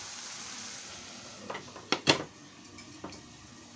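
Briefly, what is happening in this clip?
Water lily stems sizzling in a frying pan on a gas burner, with a few utensil clinks against the pan.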